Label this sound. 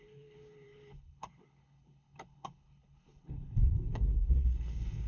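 car engine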